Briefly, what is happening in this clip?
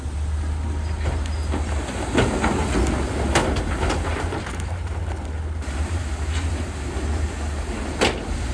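Heavy diesel earthmoving machinery running with a steady low rumble.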